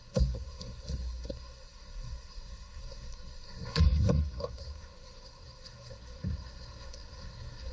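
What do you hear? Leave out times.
Hand-handling noises of working on hoses and fittings in a car's engine bay.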